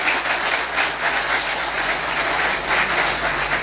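Audience applauding: many hands clapping at once in a steady patter.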